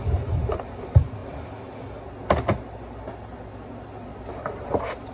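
Handling noises on a kitchen counter: a low rumble, then a sharp knock about half a second in, followed by a pair of clicks and a few lighter taps near the end.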